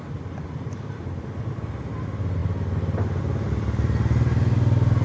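An engine running, a low steady hum that grows louder through the second half.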